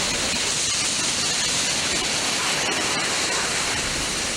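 Surf washing up the beach: a steady rush of breaking whitewash over the sand.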